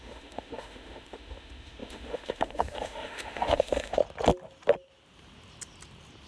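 Fingers handling and rubbing a phone right at its microphone: scattered knocks and clicks, the loudest about three and a half and four and a half seconds in, and the sound cuts out for a moment just after.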